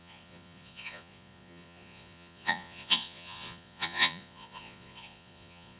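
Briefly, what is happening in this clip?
Metal spoon clinking and scraping against a glass bowl of loose freezer frost, mixed with crunching as the frost is chewed, in irregular bursts of sharp clicks. A steady low hum runs underneath.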